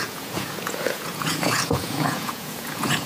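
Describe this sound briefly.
Cat licking a person's hair: many short, faint, wet strokes of its tongue, one after another.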